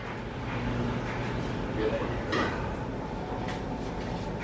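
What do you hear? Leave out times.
Household clatter: scattered clinks and knocks of objects being handled and set down.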